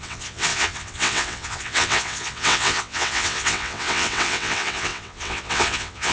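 A thin mailing envelope crinkling and rustling as it is handled and pulled open by hand, in irregular bursts of crackle.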